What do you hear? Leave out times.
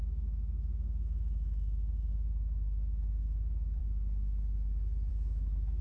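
Car engine with a freshly rebuilt Edelbrock 650 four-barrel carburetor running steadily, a deep even rumble.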